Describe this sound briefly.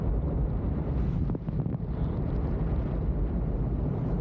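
Loud, steady wind rush buffeting a skydiver's camera microphone in freefall, deep and rumbling.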